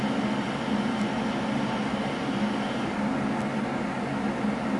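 Steady, unchanging low mechanical hum with a hiss over it, like a motor or fan running.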